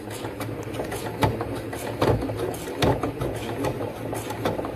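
Electric domestic sewing machine stitching very slowly along the folded edge of a fabric zipper tab: a steady motor hum with uneven clicks of the needle going through.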